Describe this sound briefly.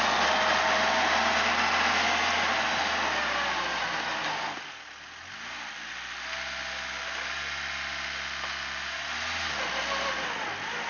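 Homemade tractor's engine running while it clears snow, its note rising and falling as it works.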